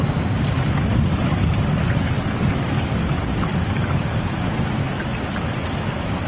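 Steady rain in a thunderstorm, with single drops ticking here and there over a dense low rumble.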